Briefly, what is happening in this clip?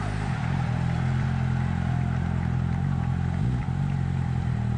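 A motor vehicle's engine running steadily at low revs, its pitch dipping and rising slightly a few times.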